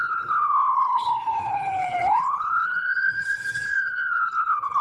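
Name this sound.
siren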